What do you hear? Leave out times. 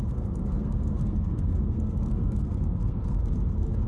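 Car engine and road noise heard from inside the cabin while the car is driving slowly: a steady low rumble.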